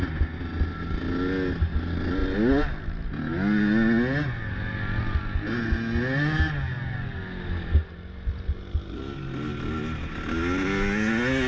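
A motor vehicle engine revving up and down over and over, its pitch rising and falling every second or two, over a heavy low rumble.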